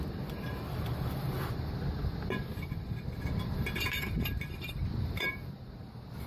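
Scattered sharp metallic clinks and knocks with brief ringing, several close together just past the middle: steel brake parts and hand tools being handled and set down during a brake job.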